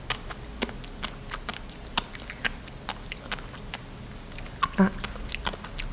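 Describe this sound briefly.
Mouthful of tobiko (flying fish roe) being chewed with the mouth closed, the tiny eggs bursting between the teeth.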